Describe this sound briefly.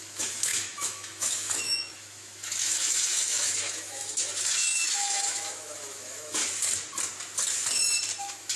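Semi-pneumatic vertical form-fill-seal packaging machine running through its bagging cycle.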